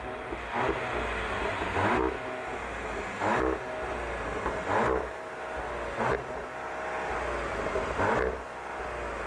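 Seat Leon Cupra's 2.0-litre four-cylinder turbo petrol engine running, heard from outside the car; the sound swells about every second and a half.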